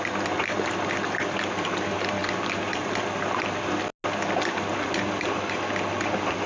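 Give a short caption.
A fork beating raw eggs with grated cheese and sliced olives in a ceramic bowl: rapid clinking of the fork against the bowl, with wet sloshing of the mixture.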